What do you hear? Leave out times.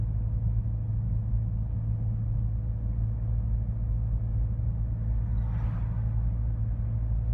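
Steady drone of tyre and engine noise inside a car cruising at highway speed, with a deep even hum and a faint steady tone above it. Three brief swells of hiss come and go.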